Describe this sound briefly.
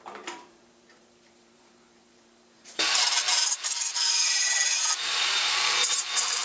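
Two brief faint scratches of a marker drawing on the metal cover.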